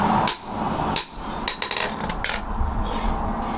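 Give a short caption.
Hand hammer striking a hot leaf-spring steel cleaver blank on a steel post anvil.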